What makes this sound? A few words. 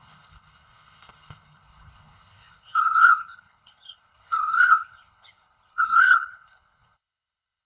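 bird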